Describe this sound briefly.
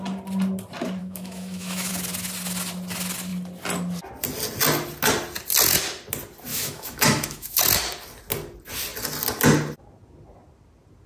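Masking tape pulled off the roll in quick crackling, tearing strokes and pressed down onto a wooden workbench, after quieter handling noise over a faint low hum.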